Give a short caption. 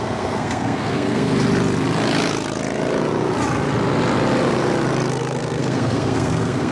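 A steady stream of cruiser motorcycles and motorcycle trikes riding past one after another, their engines running together in a loud, unbroken sound.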